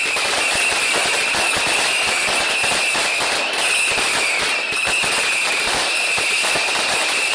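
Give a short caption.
Fireworks finale barrage: a dense, continuous run of rapid bangs and crackling from many shells and stars going off at once, with a steady high-pitched tone running underneath.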